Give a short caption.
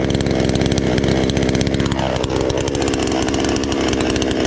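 Gasoline chainsaw engine running.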